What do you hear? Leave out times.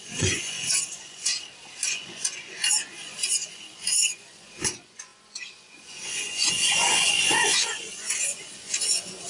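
Metal spatulas clacking and scraping on a large flat pan as pasta is stir-fried, in quick irregular strikes.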